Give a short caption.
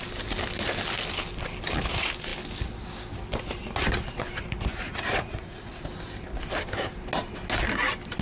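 Hands handling a cardboard box of trading cards and a foil card pack: rubbing, crinkling and tearing in scattered short bursts, with a few light clicks.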